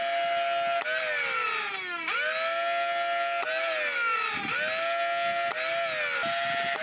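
Worker Hurricane flywheel blaster, run on an 11.1 V LiPo, spinning its flywheel motors up with a rising whine. The whine holds a steady pitch while darts fire with sharp clicks, then winds down with a falling whine. This happens three times.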